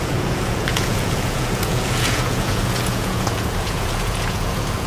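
Chevrolet pickup with a camper shell rolling slowly on a wet paved road: a low steady engine rumble under the hiss of tyres on the wet surface, with a few small ticks.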